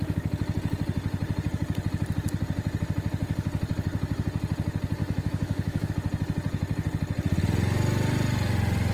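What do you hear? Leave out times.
Small motorcycle engine running steadily at low speed on a rough dirt track.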